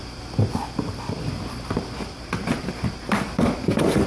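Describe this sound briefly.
Golden retriever chewing and tearing apart a cardboard cereal box: irregular rips and crinkles of cardboard, coming in quick clusters with short pauses between.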